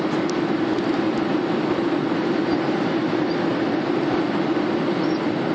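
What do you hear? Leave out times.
Cabin noise aboard a Boeing 737-300 on its descent: the steady roar of the CFM56-3 engines and the airflow, with a hum that fades out and later returns.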